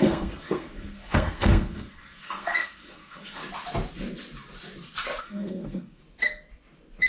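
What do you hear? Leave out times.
Microwave oven keypad beeping as its buttons are pressed to set the power and time.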